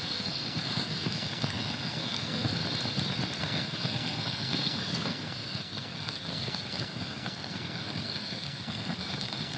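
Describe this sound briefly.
Wood fire crackling in a metal fire can.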